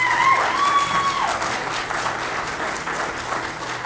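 Audience applauding steadily. In the first second and a half, two short, high, rising whoops ring out over the clapping.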